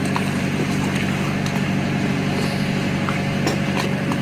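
Steady low hum of a cruise boat's running machinery, with a few faint clicks.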